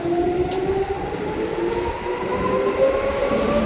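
Seibu 2000 series electric train running, its traction motors whining in several tones that rise steadily in pitch as the train picks up speed, over a low rumble of wheels on rail.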